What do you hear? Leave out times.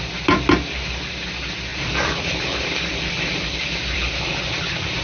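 Pot of nearly cooked rice sizzling steadily as it is stirred.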